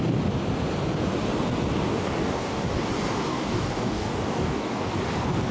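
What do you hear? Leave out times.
Small sea waves breaking and washing over a flat rock shelf at the water's edge, a steady surf wash, with wind noise on the microphone.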